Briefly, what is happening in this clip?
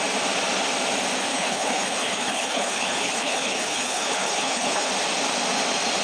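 Let L-410 UVP Turbolet's two Walter M601 turboprop engines running on the ground: a steady rush of turbine and propeller noise.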